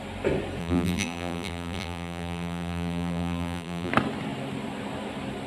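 Metal hand tools clinking and tapping against a Perkins four-cylinder diesel engine block several times, some clinks with a short metallic ring, and a sharp click about four seconds in, over a steady workshop hum.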